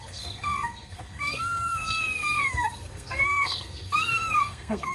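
Nursing puppies whining: a series of about five high, thin whines. The longest lasts about a second and a half and slides down in pitch at its end.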